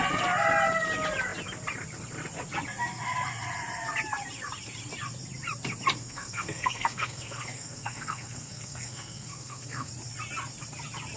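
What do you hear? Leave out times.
Chickens clucking and calling.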